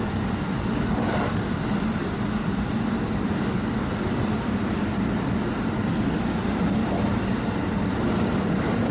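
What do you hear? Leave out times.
Steady running noise of a JR Kobe Line Special Rapid train at speed, heard from inside the carriage: wheels on rail and car rumble.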